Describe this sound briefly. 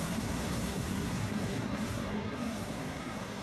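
Long intermodal freight train of container and swap-body wagons rolling past on a curve.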